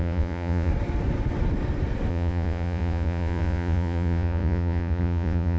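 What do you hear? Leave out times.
Steady wind rush buffeting the microphone of a moving bicycle, with a faint steady hum underneath.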